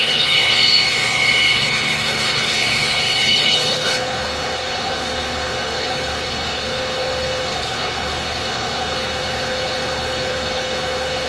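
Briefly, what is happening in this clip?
Table saw running steadily while wooden door panels, stood on edge against the fence, are fed through to cut the first side of a rabbet around each panel. The blade's cutting whine rises over the motor hum during the passes.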